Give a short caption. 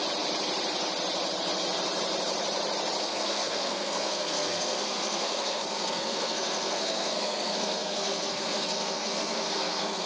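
Automatic high-speed wire nail-making machine running steadily: a continuous, unchanging mechanical running noise with several steady tones.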